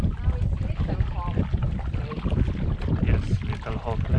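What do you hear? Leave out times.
Wind buffeting the microphone on a moving canoe, with paddle strokes splashing in the water.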